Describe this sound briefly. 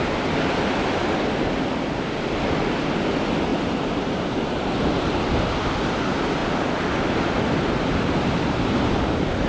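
Surf washing steadily onto a sandy beach, swelling and easing slowly, with wind buffeting the microphone as a low rumble.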